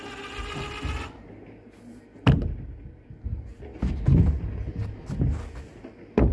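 Cordless drill driving a screw into plywood roof sheathing, whining steadily for about a second and a half. Several sharp knocks and low thuds follow on the wooden deck, the loudest about two and a half seconds in and another near the end.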